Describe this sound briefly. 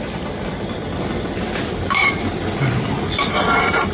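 A silicone spatula scrapes fried onion and beet greens out of a frying pan into a bowl, with a few scrapes and knocks of utensil and pan.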